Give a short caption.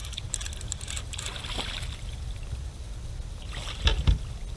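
Wilderness Systems Tarpon 120 sit-on-top kayak under paddle while trolling: paddle strokes in the water with a few sharp knocks against the plastic hull, over a steady low rumble.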